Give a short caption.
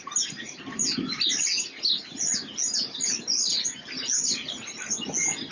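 Many small songbirds chirping at once: a dense, continuous chorus of quick high chirps and short downward-sweeping calls.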